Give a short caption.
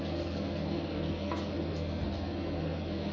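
Steady low machine hum, unchanging throughout, with a few faint light clicks.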